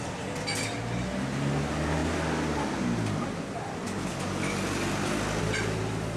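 Noodles stir-frying in a wok: a steady frying hiss, with the metal spatula clinking against the wok twice, about half a second in and near the end, over the low engine hum of passing motor traffic.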